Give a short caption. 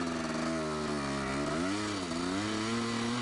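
Yamaha YZ490 single-cylinder two-stroke dirt bike engine running under way.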